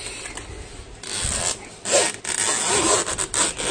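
Zipper on a fabric-covered hard-shell camera storage case being pulled open in several short strokes, starting about a second in.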